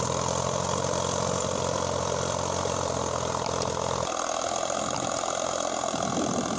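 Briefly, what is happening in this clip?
Solis 5015 tractor's diesel engine running steadily while it pulls a tillage implement through dry soil.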